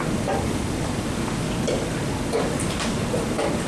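Scattered sharp wooden clicks and taps of chess pieces being set down and chess clocks being pressed at nearby boards. There are about five in four seconds at uneven intervals, the loudest near the end, over a low steady hall background.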